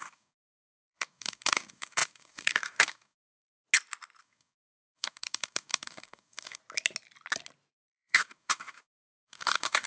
Sound effects > Objects / House appliances
Cracking Eggs
Cracking some eggs into a bowl. Recorded with a Zoom H2N.